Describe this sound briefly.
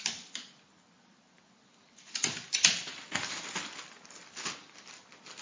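A dog moving about.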